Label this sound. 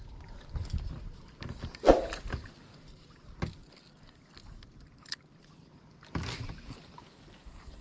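metal clang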